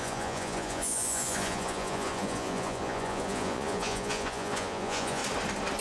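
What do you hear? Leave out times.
Peter Witt streetcar running along the track, heard from the operator's cab.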